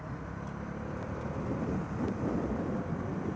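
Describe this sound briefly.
Motorcycle engine running with road and wind noise while riding, the engine note rising as it picks up speed.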